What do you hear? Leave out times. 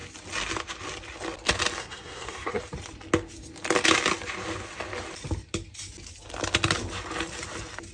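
Pieces of dyed gym chalk crushed and crumbled in bare hands.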